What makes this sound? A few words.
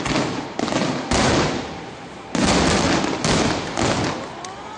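fireworks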